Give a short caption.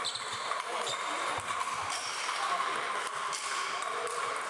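Table tennis balls ticking off tables and sandpaper bats, many short sharp hits from several tables at once, over a steady hubbub of voices that echoes around a large sports hall.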